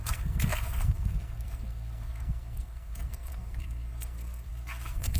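Shallow muddy water splashing and sloshing as feet and hands move through it, with a few sharp wet splashes near the start and again near the end, over a low steady rumble.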